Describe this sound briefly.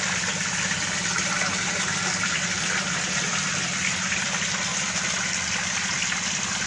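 Steady gushing of a stream of water pouring into shallow water crowded with carp, with a steady low hum underneath.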